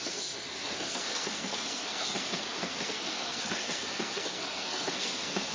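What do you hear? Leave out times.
Pakistan Railways passenger train passing a level crossing at speed.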